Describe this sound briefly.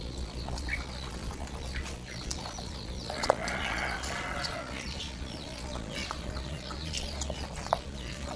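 A macaque grooming a person's hair.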